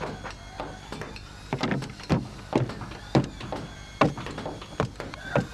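Irregular wooden knocks and clatter, about a dozen sharp ones, as a small wooden boat is handled and moored at a wooden jetty.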